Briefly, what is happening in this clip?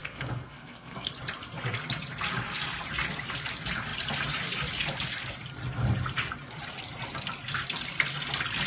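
Kitchen sink tap running as a miniature schnauzer is rinsed under it, the water splashing unevenly over the dog's wet coat and hands into a stainless steel sink.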